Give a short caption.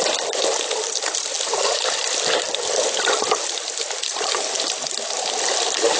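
Water rushing and gurgling around a camera held underwater, with scattered sharp clicks and pops throughout.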